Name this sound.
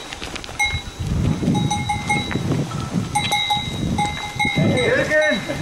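goats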